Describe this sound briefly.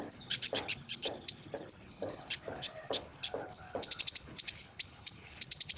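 Van Hasselt's sunbird singing in high-pitched bursts of rapid chirps and fast ticking trills, with brief pauses between phrases.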